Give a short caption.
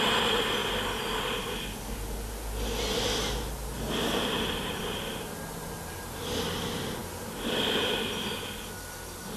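A woman's slow, deep breathing during a held yoga stretch.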